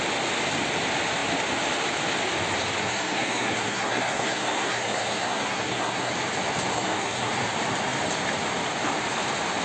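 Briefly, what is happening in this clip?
Hail pelting down onto a road and ground already covered in hailstones: a dense, steady rush of countless small impacts.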